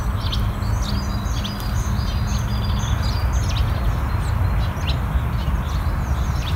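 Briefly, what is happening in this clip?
Small songbirds calling and singing in short repeated chirps and a few held high notes, over a steady low hum of road traffic.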